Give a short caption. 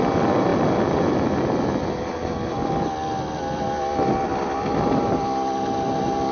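Single-cylinder two-stroke engine of a Yamaha TZR / MBK X-Power motorcycle bored to 90 cc, running under way.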